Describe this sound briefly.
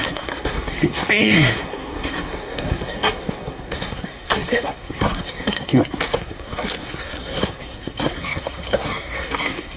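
Footsteps on dry ground littered with twigs and dry grass, with many small clicks and rustles of handling.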